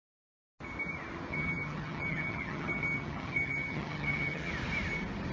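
Japanese pedestrian crossing signal chirping a repeated bird-like 'piyo' tone, about two to three chirps a second, over a steady rumble; both start suddenly about a second in.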